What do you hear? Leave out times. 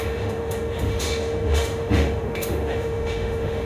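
Scattered light clinks and taps of small metal measuring tools and parts being handled while checking a cylinder head's valve guides, over a steady hum.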